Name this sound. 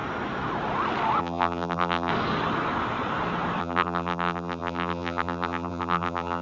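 siren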